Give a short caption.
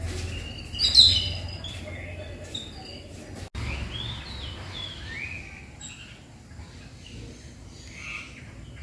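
Birds chirping and calling over a low background rumble.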